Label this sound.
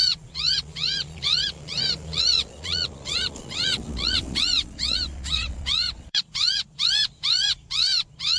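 bird call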